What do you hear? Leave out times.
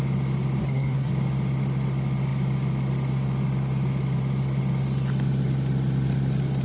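Car engine idling with a steady, unchanging low drone.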